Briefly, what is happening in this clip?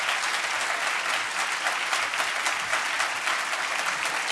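Large audience applauding steadily, a dense even clapping that holds at one level.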